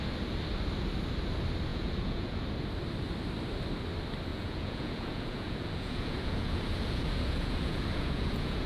公舘村, Lüdao Township - Standing on the edge of the cave
Standing on the edge of the cave, Sound of the waves